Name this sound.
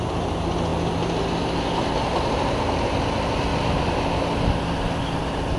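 ambient noise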